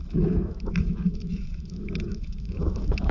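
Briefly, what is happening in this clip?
Muffled underwater noise picked up by a submerged camera: a low rumble with irregular knocks and thuds, and faint crackling.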